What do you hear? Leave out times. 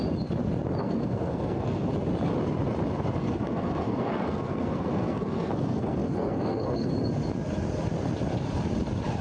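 Small commuter motorcycle being ridden along a road: engine running at a steady pace under heavy wind and road noise on the handlebar-mounted microphone.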